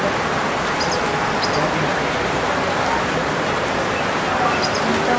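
Steady rain falling on forest foliage, an even hiss with no pauses. Faint short high chirps come twice about half a second in and twice more near the end.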